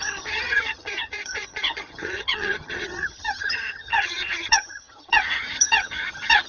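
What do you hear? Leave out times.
A flock of Eurasian coots calling: a dense chatter of many short, sharp, overlapping calls without a pause.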